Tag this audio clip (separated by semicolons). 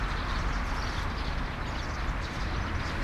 ambience; street; binaural; birds; city; street-noise; ambient; field-recording; traffic